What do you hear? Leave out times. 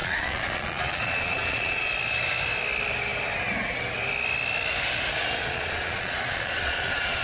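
Corded rotary polisher spinning its pad against a plastic headlight lens.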